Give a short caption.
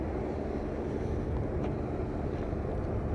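Steady hum of the diesel locomotive and rail transporter hauling the Proton-M rocket along the track.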